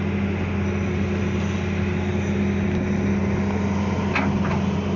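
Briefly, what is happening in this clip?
A John Deere 200LC hydraulic excavator's diesel engine running steadily.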